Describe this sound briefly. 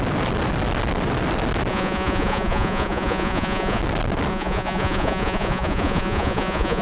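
Loud, steady rush of wind buffeting the microphone of a camera on a moving road bike at speed, with no let-up.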